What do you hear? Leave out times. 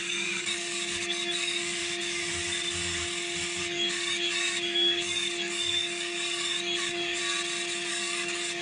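Handheld angle grinder running steadily, its sanding disc grinding into plywood with an even hum and rasp. The rasp varies a little as the disc is worked across the surface.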